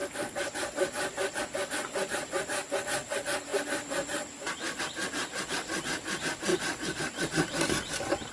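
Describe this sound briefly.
Hand saw cutting through a squared wooden beam in rapid, regular strokes, with the blade ringing.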